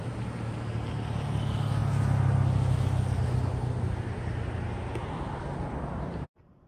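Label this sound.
engine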